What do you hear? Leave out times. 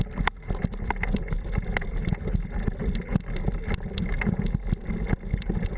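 Mountain bike riding down a rough dirt and gravel trail, heard from a camera on the ride.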